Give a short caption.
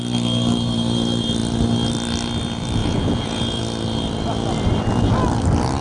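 Motorcycles and cars of a road convoy running along at speed, with wind on the microphone. A high, wavering whistle sounds on and off.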